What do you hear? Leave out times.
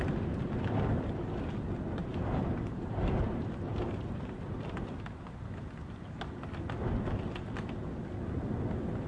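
Gusting wind and heavy rain heard from inside a house: a low rushing that swells and falls in gusts.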